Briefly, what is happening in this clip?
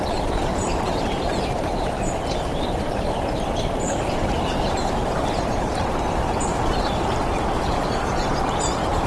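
Steady rushing wind and road noise on the microphone of a vehicle moving along an open road, swelling and easing slowly.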